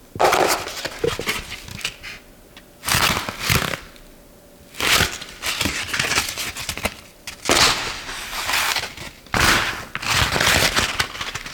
Sound effects > Objects / House appliances
Various sounds made from cardboard.